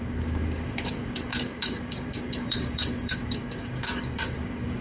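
Metal fork clicking and scraping against the inside of a glass Pyrex measuring jug, a quick run of light clicks several times a second, scraping out the last of a beaten egg-and-milk mixture.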